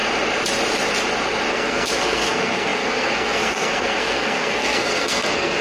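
Automatic knife set-up device of a slitting rewinder at work, moving the slitting blades into position: a steady machine whir with a sharp click about every one and a half seconds, four in all.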